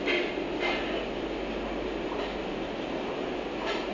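Vegetable peeler scraping down a raw carrot, two quick strokes in the first second, over a steady background hiss.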